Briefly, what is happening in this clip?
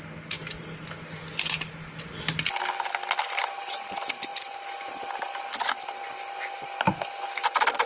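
Irregular clicks and knocks of plastic and metal parts being handled as a cassette deck mechanism and its plastic boombox case are taken apart, with quiet gaps between the knocks.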